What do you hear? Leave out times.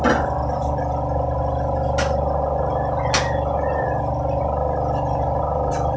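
Steady hum from an electric stand fan's motor, with five sharp clinks and knocks spread through it as kitchenware is handled.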